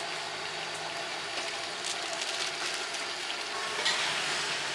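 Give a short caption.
Metal spatula scraping and clanking against an aluminium wok as a minced mixture is stir-fried, over a steady sizzle.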